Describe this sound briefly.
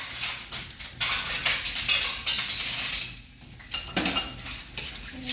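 Kitchenware being handled: irregular clinks and scrapes of pots, dishes and utensils, coming in bursts.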